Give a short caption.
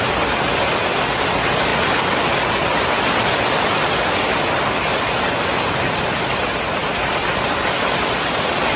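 Steady, dense hiss of heavy rain falling on rooftops.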